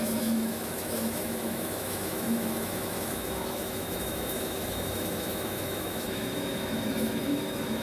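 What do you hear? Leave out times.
Vertical lathe turning a cast iron turbo compressor housing under a steady spray of cutting coolant, a continuous hissing, splashing wash over the machine's running hum.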